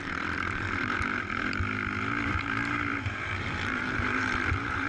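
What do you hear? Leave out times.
Racing ATV engine heard from on board the quad, running loud and steady.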